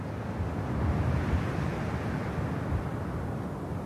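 A low rumbling noise without a clear tone steps up at the start, swells over the first second, then holds steady.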